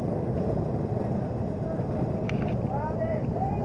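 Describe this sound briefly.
Racing kart engine idling steadily while the kart stands still, with faint distant voices.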